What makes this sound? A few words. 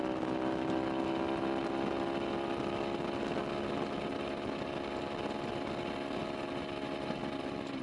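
motorcycle engine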